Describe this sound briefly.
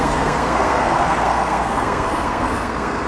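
Distant roar of a twin-engine Airbus A321 jet airliner cruising at high altitude, a steady rumbling hiss that swells gently and eases again.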